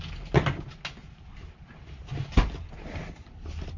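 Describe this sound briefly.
Tubular marquee frame poles and corner fittings knocking and clunking against each other and the van floor as they are lifted out.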